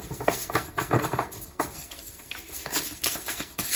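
Tarot cards being handled on a table: a scatter of soft taps and rustles, then a longer brushing sound near the end.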